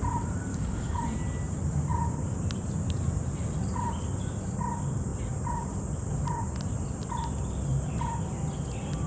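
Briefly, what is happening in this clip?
Outdoor ambience with several birds calling and singing.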